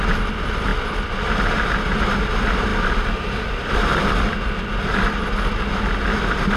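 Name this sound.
motorcycle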